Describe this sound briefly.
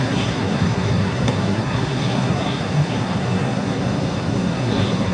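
Outdoor field ambience.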